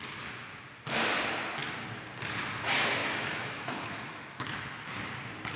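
A basketball bouncing on a gym floor in one-on-one play: about ten irregular, heavy thuds, each trailing a long echo of the large hall.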